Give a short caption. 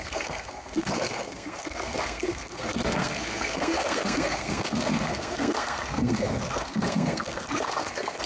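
Small wind-driven waves lapping and splashing irregularly against the rocky shore of a reservoir.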